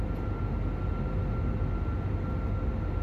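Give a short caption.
Cabin noise inside an Airbus A321neo airliner in flight, seated over the wing: the steady deep rumble of its Pratt & Whitney PW1100G geared turbofan engines and the airflow over the fuselage, with a faint even whine held at a constant pitch.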